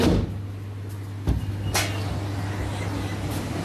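Wooden balcony doors being unlatched and swung open: a loud clatter just after the start, then a thump and a sharp click about a second and a half and two seconds in, over a steady low hum.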